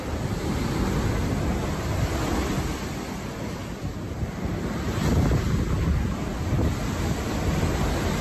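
Rough sea waves breaking against a ship's hull, mixed with strong wind buffeting the microphone. The noise is steady and loud, with louder surges about halfway through and again a little later.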